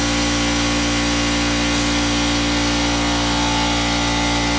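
An engine running steadily at an unchanging speed, with an even hum.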